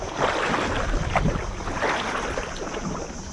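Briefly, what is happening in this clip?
Wind buffeting the microphone aboard a small boat on open water, with rushing washes of noise and a steady high hiss.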